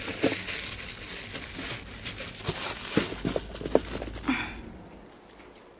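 Plastic bag crinkling and rustling as it is handled, with a few light clicks and knocks of plastic; the rustling dies down about four and a half seconds in.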